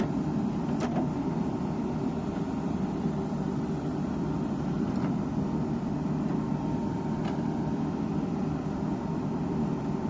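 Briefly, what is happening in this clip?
JCB 3DX backhoe loader's diesel engine running steadily under load while the backhoe digs, with a few short sharp knocks scattered through.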